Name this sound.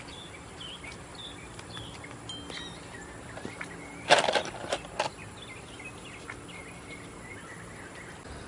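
glass pieces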